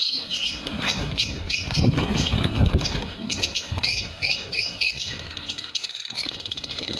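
A flock of lovebirds chattering, with many sharp, rapid chirps overlapping. A low rustle, strongest about one and a half to two and a half seconds in, runs beneath it.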